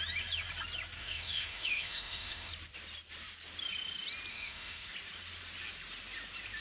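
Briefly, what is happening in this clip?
Many small birds chirping and whistling in short, quick notes throughout, over a steady high-pitched insect drone.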